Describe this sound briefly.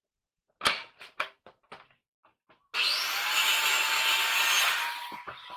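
A few knocks on a wooden pallet.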